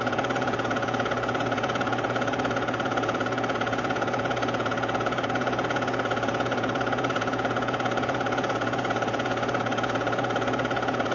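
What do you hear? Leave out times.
Steady mechanical whir and hum of a film projector running, unchanged through the cuts in the picture.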